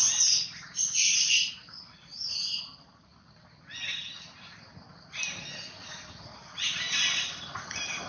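Baby macaque crying in a run of shrill, high-pitched squeals, with a short pause about two and a half seconds in.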